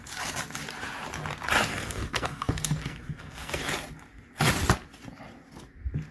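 Cardboard backing of a trading-card blister pack being torn away from its plastic shell, with the foil booster packs inside crinkling as they are handled. The tearing and crinkling is irregular, with a louder burst about four and a half seconds in.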